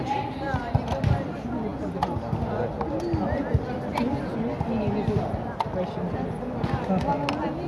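Blitz chess being played: plastic chess pieces knocked down on the board and the buttons of a mechanical chess clock pressed, several sharp clacks at irregular moments, over steady background chatter of people talking.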